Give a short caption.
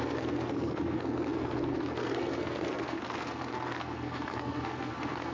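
Steady engine hum with road and wind noise from a moving vehicle.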